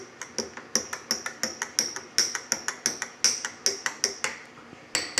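Metal spoon clinking against the inside of a tall drinking glass while stirring juice, about three ringing clinks a second, with a short pause and then a few quicker clinks near the end.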